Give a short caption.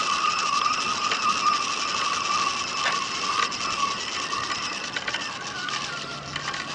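Penn spinning reel being cranked steadily, its gears giving off an even whirring whine, as a hooked whiting is reeled in.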